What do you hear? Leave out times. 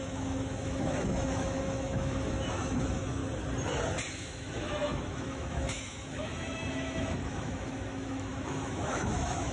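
Milacron Roboshot injection molding machines running.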